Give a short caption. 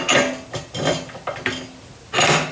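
Stainless-steel pressing barrel of a home oil press being twisted in its locking groove on the press head: a series of metal scrapes and clicks.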